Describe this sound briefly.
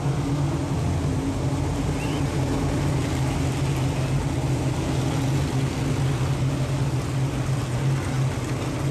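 Dirt modified race cars' V8 engines running together on track in a steady, loud drone.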